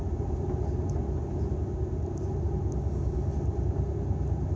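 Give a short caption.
Steady low rumble of a Railjet passenger train running along the track, heard from inside the carriage.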